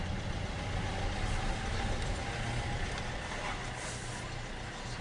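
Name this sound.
car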